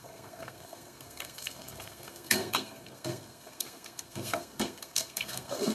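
Metal ladle stirring thick sambar in an aluminium pot. From about two and a half seconds in it knocks and scrapes against the pot's side several times.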